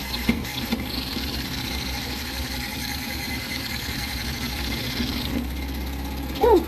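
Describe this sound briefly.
Vz235 CoreXY 3D printer running a high-speed print at 1200 mm/s with 50k acceleration: its stepper motors and racing toolhead buzz steadily.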